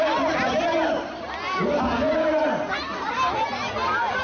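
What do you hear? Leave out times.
A crowd of schoolchildren and adults chattering, many voices talking over one another at once.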